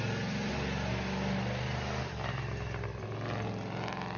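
Engine of a monster-truck school bus, an old yellow school bus body on giant tyres, running at low revs as it moves slowly. A steady low engine drone that eases off a little near the end.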